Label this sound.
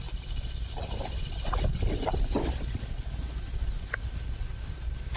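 shotgun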